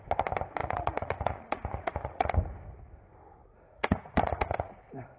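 Small-arms gunfire: rapid, irregular rifle shots, dense through the first two and a half seconds, then a second short cluster of shots about four seconds in.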